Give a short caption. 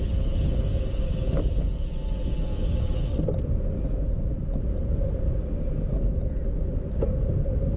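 Steady low rumble of wind and tyre noise on the microphone while riding a bicycle.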